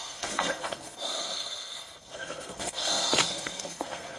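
Wooden parts of an all-wood machine knocking and rubbing as a section is fitted back into its frame, with a small knock about half a second in and a sharp double wooden click about three and a half seconds in.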